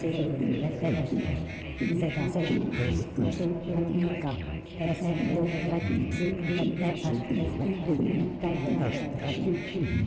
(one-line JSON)
{"title": "La Friche - Forge - Echo - BMZGD", "date": "2012-05-27 18:14:00", "latitude": "49.28", "longitude": "4.02", "altitude": "83", "timezone": "Europe/Paris"}